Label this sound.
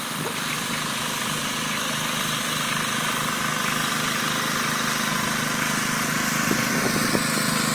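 blower fan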